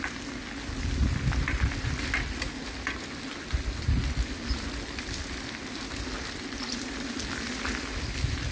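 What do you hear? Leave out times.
Light drizzle falling on a wet street, a steady crackling hiss.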